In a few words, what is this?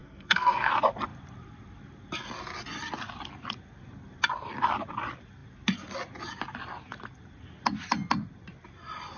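spoon stirring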